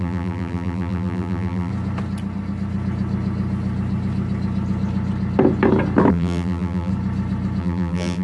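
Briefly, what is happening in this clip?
Narrowboat's diesel engine running steadily at low revs.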